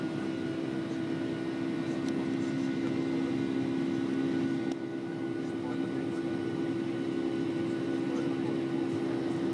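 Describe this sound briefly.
Jet airliner engines and airflow heard inside the passenger cabin during the climb after takeoff: a steady drone with a low hum.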